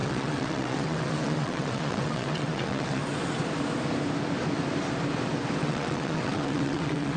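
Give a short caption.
Steady roar of a glassblowing hot shop: gas-fired furnace and glory-hole burners with exhaust fans, running without a break, with a faint hum that comes and goes.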